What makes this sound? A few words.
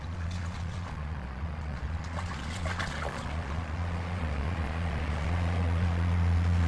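engine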